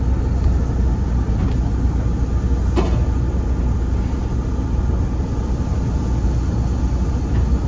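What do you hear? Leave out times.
Steady low rumble heard from inside a car's cabin as it goes through a tunnel car wash, with a few faint ticks along the way.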